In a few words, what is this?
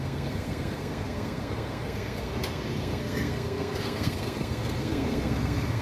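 traffic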